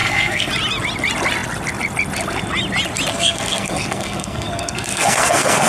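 A rapid series of short, high bird calls, then, about four and a half seconds in, a sudden loud burst of splashing water and beating wings as two mute swans clash in a fight.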